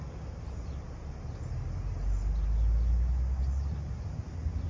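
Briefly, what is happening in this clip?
Outdoor ambience of birds chirping in short high calls over a low rumble of wind on the microphone.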